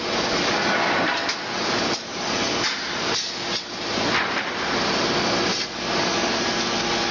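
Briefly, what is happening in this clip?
Aluminum extrusion press running.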